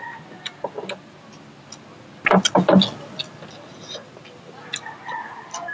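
Close-up eating sounds: chewing and small wet mouth clicks, with three loud crunches about two to two and a half seconds in.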